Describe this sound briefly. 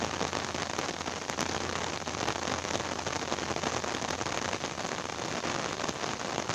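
Heavy rain falling on open water, a steady dense hiss of drops striking the reservoir's surface.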